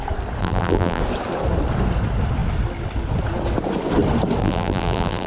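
Wind buffeting the microphone over sea waves washing against breakwater rocks: a steady rushing noise with a heavy low rumble.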